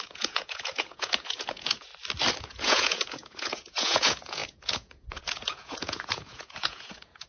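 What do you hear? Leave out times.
Foil hockey card pack being torn open and crinkled by hand: a long run of crackling rips and crinkles.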